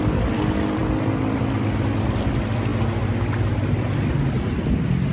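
Fast, shallow snowmelt river rushing over stones in a steady rush, with wind buffeting the microphone and a low hum underneath.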